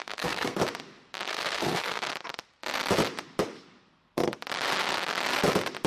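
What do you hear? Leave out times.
A 30-shot consumer firework cake firing.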